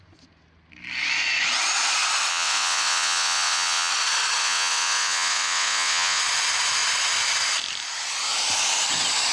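Power drill boring through a rough-cut oak trailer deck board. The motor spins up with a rising whine about a second in, runs steadily under load, eases off briefly near the end, then spins back up.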